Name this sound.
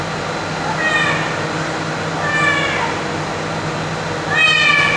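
cat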